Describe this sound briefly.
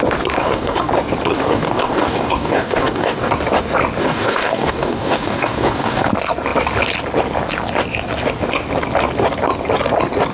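Close-miked eating sounds of flower buns and pepper japchae: continual chewing and biting with crunches.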